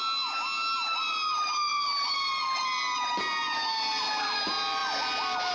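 Fire truck sirens: one siren warbling fast, about three cycles a second, over a second steady siren tone that holds and then slowly falls in pitch from about a second in. A sharp pop cuts through about three and a half seconds in.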